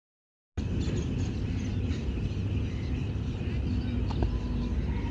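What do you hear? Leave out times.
Steady outdoor background noise, heaviest in the low end, with faint chirps and a few small ticks.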